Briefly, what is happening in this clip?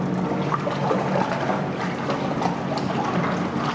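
Water splashing and sloshing in a hydrotherapy tank as a dog moves through it, with many small irregular splashes. A faint steady low hum runs underneath.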